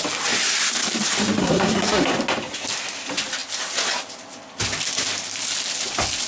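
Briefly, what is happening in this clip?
Unpacking a studio monitor: cardboard box and foam packing rustling and scraping as the speaker is lifted out, and a plastic bag crinkling loudly as it is pulled off. Scattered small clicks and knocks as hard parts are handled and set down.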